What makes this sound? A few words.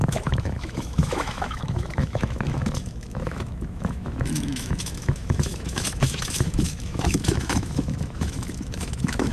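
fish splashing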